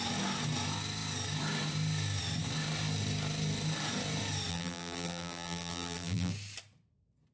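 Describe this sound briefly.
Power drill boring a large bit through OSB: the motor runs steadily with a high whine over the grinding of the cut.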